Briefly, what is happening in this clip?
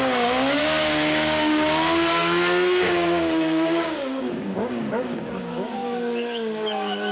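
Honda Fireblade's inline-four engine held at high revs through an aftermarket sport exhaust during a burnout, with the rear tyre spinning and hissing on the asphalt.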